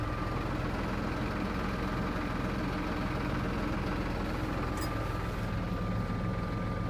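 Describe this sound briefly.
Tractor engine running steadily at an even, low speed.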